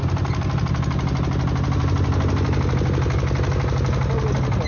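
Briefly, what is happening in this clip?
Single-cylinder diesel engine of a paddy-field boat tractor running steadily under load, a fast, loud string of exhaust pops, as it drives the paddle wheels through flooded mud.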